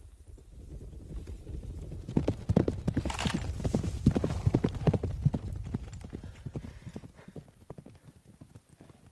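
A horse galloping through wheat: hoofbeats grow louder from about one and a half seconds in, are loudest around the middle, then fade away as it passes.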